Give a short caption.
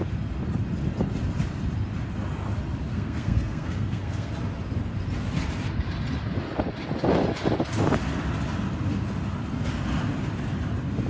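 Double-stack intermodal container train's well cars rolling past close by: a steady, loud rumble of steel wheels on rail, with clicks and knocks from the wheel trucks at the rail joints.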